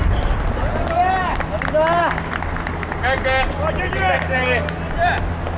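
Football players shouting short calls to each other across the pitch during open play, the voices coming in scattered bursts, with a low steady hum underneath through the middle seconds.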